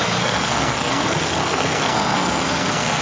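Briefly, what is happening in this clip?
Engines of several demolition derby cars running loud together in a steady, dense din.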